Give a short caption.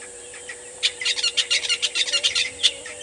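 Wild birds calling.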